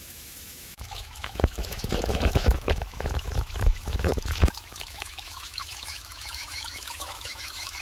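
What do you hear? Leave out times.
Shallow muddy water trickling and pouring down over a low step in a drained mud channel.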